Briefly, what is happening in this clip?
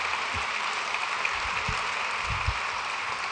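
Audience applauding.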